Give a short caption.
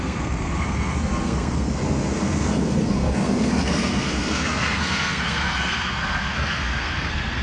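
Jet aircraft engines whining over a low rumble.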